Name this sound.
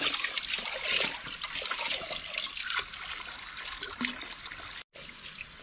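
water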